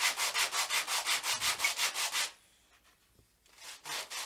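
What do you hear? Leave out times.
Western red cedar blocks rubbed by hand on a sheet of sandpaper laid flat on a bench, sanding their edges.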